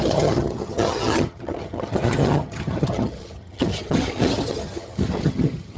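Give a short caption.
Cardboard packaging being handled as a box is opened: scraping, crinkling and tearing of cardboard, with irregular knocks and thuds as the portable fridge is lifted out and set down on a shelf.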